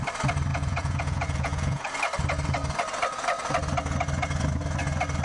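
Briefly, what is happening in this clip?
Toyota 4S-FE inline-four petrol engine cranked by its starter motor, turning over without catching.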